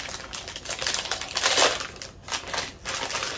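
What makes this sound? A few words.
plastic bag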